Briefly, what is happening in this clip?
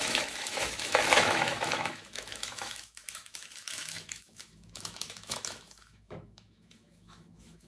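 Crinkly plastic bag of dried bread rusks being handled, crackling in two long stretches.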